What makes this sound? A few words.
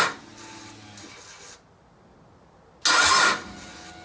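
car starter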